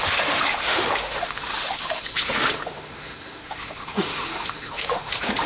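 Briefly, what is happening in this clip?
Water sloshing, splashing and trickling as a round fishing sieve is dipped into a shallow stream and lifted out, draining through its mesh, with feet wading in the water.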